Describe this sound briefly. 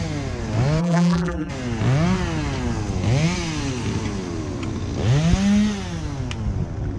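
A two-stroke chainsaw revving up and down over and over. After a sudden cut, a chainsaw runs near full speed as it cuts a tree stump flush with the ground, its pitch dipping now and then under load.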